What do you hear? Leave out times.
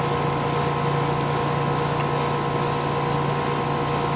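Central air conditioner's outdoor condensing unit running steadily, its compressor and condenser fan making an even, constant hum with a few steady tones over it.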